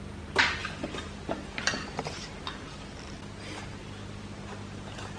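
Scattered small plastic clicks and knocks as a motorcycle turn-signal indicator and its plastic retainer are pressed into place and its wiring handled, over a steady low hum.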